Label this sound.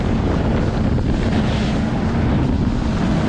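outboard motor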